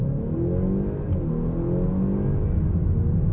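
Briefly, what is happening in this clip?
Two cars launch down a drag strip: their engines climb through the gears and fade into the distance. After a cut, from inside a Honda Accord Sport 2.0T.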